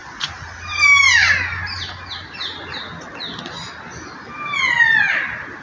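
Kākā (New Zealand parrot) calling: two loud, harsh calls falling in pitch, one about a second in and one near the end, with a run of short quick notes, about four a second, between them.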